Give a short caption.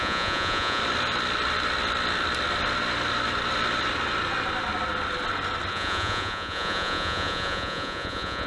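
Go-kart engine running on a lap, its pitch repeatedly rising as the kart accelerates and falling as it slows for corners, heard from a camera mounted on the kart.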